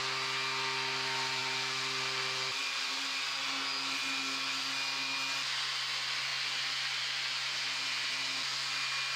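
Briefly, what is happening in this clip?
Makita DBO180Z 18 V cordless random orbital sander running while sanding rough timber: a steady motor hum over the hiss of the abrasive disc on the wood. The hum's pitch shifts slightly a few times.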